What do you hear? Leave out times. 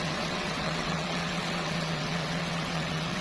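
Band sawmill running, a steady machine drone with a constant low hum under it.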